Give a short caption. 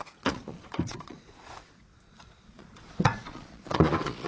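Handling noises in a small fishing boat while a hooked fish is brought in: scattered sharp knocks and thumps.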